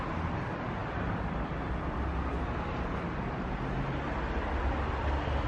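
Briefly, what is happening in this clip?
Street traffic noise.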